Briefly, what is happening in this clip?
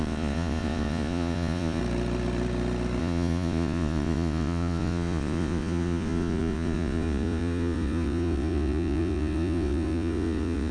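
Honda CBR1000RR Fireblade's inline-four engine idling steadily through an aftermarket Toce slip-on exhaust.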